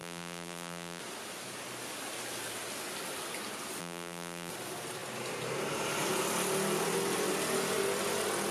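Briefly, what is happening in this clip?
Steady rain, with a motor vehicle passing on the wet street.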